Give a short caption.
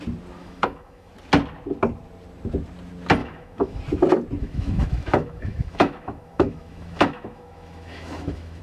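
Irregular sharp wooden knocks and clacks as pieces of a wooden railing are handled and fitted: about twenty hits, some in quick pairs.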